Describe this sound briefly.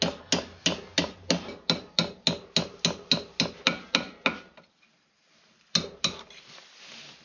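Hand hammer striking metal fastenings in an old wooden boat timber clamped in a bench vice, to work them out.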